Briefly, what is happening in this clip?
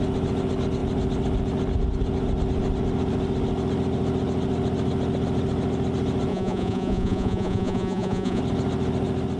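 Robinson R44 helicopter running steadily, with its rotors turning and its six-cylinder Lycoming piston engine going, as it hovers and sets down.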